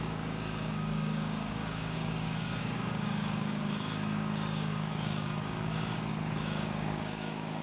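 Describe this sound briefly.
The small engine of an Air Horse aircraft tug, built on a Wheel Horse garden tractor, running steadily as the tug is driven.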